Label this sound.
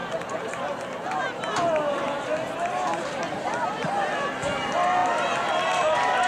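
crowd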